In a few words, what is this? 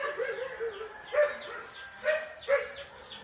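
dog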